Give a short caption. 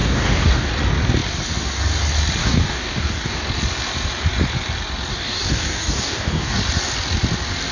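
Wind buffeting the microphone: an uneven, gusting low rumble with faint hiss above it.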